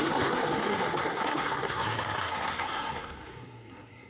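Lottery drawing machine's motor winding down after being switched off, its hum falling steadily in pitch and fading away over about three and a half seconds.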